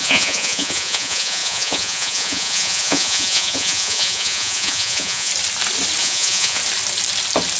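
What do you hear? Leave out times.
Freshly added sliced onions sizzling steadily in hot oil in a frying pan, with occasional knocks and scrapes of a wooden spatula stirring them.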